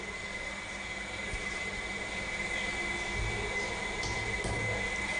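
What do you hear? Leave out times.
Portable gas stove running under a steel wok of scrambled eggs: a steady hiss with a low rumble, and a few light clicks and knocks.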